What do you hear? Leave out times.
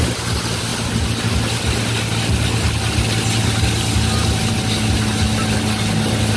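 Boat engine running steadily, a low droning hum over the rush of water and wind.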